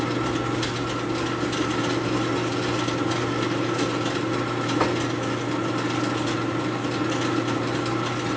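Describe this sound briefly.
1960s Delta Rockwell floor drill press running steadily with a constant motor hum while its bit bores tuner holes in a wooden headstock, with a few sharp clicks along the way. A little rattle comes from a cover on the head, not from the bearings.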